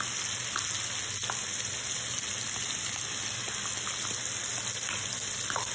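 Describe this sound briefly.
Diced smoked sausage and garlic frying in oil in a nonstick pan: a steady sizzle, with a few scattered small clicks as tomato paste is spooned in from a tub.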